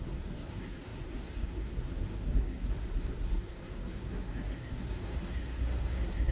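Railway station platform ambience: a steady low rumble with hiss from the standing electric trains and the covered platform. The high hiss cuts off suddenly near the end.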